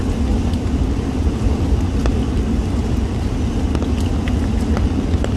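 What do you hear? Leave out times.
Steady rain falling on wet leaves, with scattered sharp drop ticks, over the low, even rush of a flowing river.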